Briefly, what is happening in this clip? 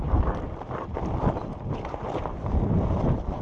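Wind buffeting the microphone while a mountain bike rolls down a loose volcanic gravel trail, its tyres crunching over stones and the bike rattling with many small knocks.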